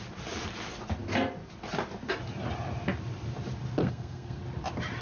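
Cupboard being opened and papers put away: several short knocks and clicks with some rustling, over a low steady hum.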